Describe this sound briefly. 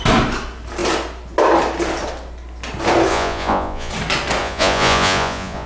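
Hurried kitchen clatter: a paper bag rustling, with knocks of things being set down and drawers or cupboards being shut.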